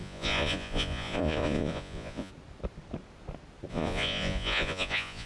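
Handling noise on a small camera held close to the microphone: irregular clicks and knocks, with a stretch of rubbing about a second in and a quick run of clicks near the end.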